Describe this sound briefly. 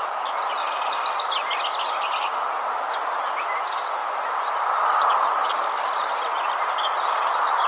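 Steady outdoor background noise with scattered faint, short, high chirps and calls from small animals.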